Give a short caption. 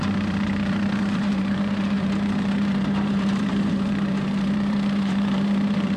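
John Deere 2038R compact tractor's three-cylinder diesel running steadily under load, driving a PTO rotary cutter (brush hog) that shreds dry corn stalks. The running is loud and even, with a constant low hum.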